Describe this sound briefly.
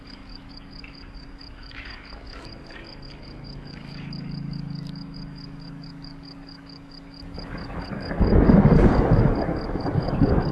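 Designed soundtrack: a low steady drone and a fast, regular high ticking.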